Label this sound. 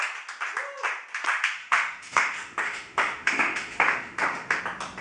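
clapping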